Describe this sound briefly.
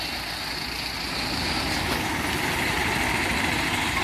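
Heavy diesel engines of a hydra mobile crane and a truck running at low speed.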